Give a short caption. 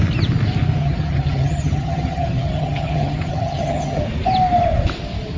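Doves cooing over and over, short arched coos repeating throughout, with a few high bird chirps above them.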